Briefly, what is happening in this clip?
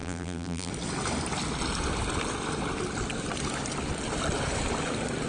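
Express Bahari fast passenger ferry running at speed offshore: a steady low rumble of its engines and the rush of its wake.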